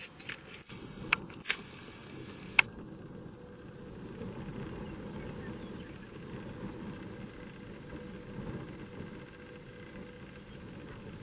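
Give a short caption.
Steady low rumble of wind and vehicle noise around a handheld camera.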